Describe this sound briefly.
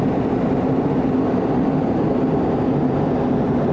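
Steady loud roar of airflow and jet engines inside the cockpit of a Boeing 707-based jet flying close behind a tanker.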